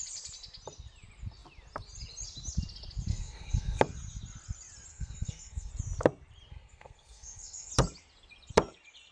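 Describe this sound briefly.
Meat cleaver chopping raw chicken thighs on a wooden cutting board.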